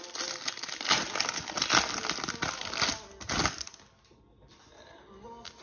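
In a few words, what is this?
booster pack wrapper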